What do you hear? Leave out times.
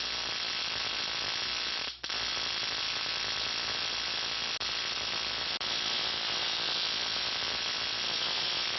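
Lakhovsky multiple wave oscillator running with its spark gap firing: a steady buzzing hiss over a mains hum.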